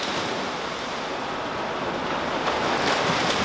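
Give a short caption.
Several swimmers swimming freestyle in a pool: continuous splashing and churning water.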